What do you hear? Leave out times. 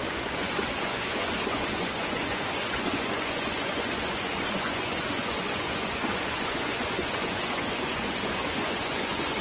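Creek water running with a steady, even rush.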